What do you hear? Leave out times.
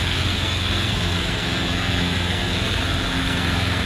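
Single-engine Cub bush plane's engine and propeller: a steady low drone with a hiss of rushing air, heard from inside the cabin in flight.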